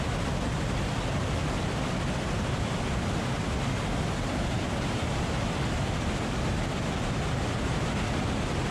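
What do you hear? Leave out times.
Loud, steady rush of a waterfall and the white water of a stream in spate tumbling over rocks close by.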